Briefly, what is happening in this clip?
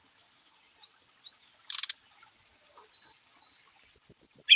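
Brown-chested jungle flycatcher singing: five short phrases of clear whistled notes, mostly falling in pitch.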